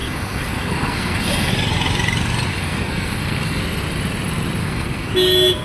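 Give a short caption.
Steady road traffic of motorbikes, scooters and cars, with vehicle horns honking.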